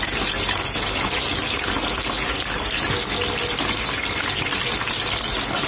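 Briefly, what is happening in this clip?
Freshly added potato sticks, still wet from soaking, frying in a pan of hot cooking oil: a steady sizzle full of fine crackles.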